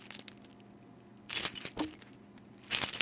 Key Rattle: Metal clanging. Recorded with the WinCret microphone forthe purpose of being used in games.